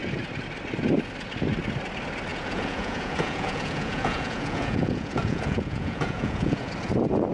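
Locomotive-hauled passenger coaches rolling past over pointwork and rail joints: a steady rumble of wheels on rail with irregular clattering knocks as the wheels cross the joints.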